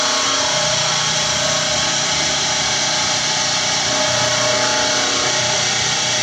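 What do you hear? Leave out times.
CNC milling machine's end mill cutting the side contour of a 2017 aluminium billet gearbox casing. It makes a steady cutting noise with a high hiss over it and a constant spindle tone beneath.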